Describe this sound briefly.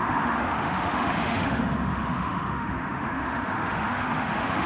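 Road traffic.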